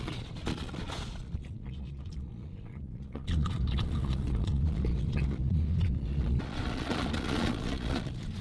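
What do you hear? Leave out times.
Close-up sounds of a person biting and chewing fried fast food, with scattered small crunches and clicks.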